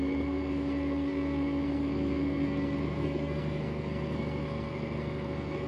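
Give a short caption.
A vehicle's engine idling steadily, heard from inside the cab.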